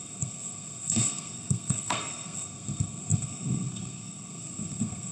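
A few irregular clicks of a computer mouse and keyboard keys, the sharpest about a second in and another about two seconds in.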